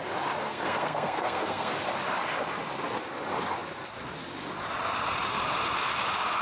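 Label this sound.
tyres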